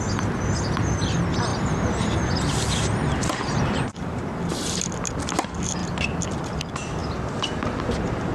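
Tennis racket striking a ball several times, each hit a sharp pop over steady outdoor background noise, the clearest about three and five seconds in.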